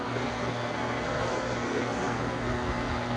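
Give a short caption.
Diesel train engine idling with a steady low hum, with voices chattering in the background.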